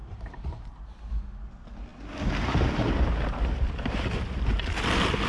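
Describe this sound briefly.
Plastic bags and plastic bottles rustling and crinkling as trash is rummaged through by hand.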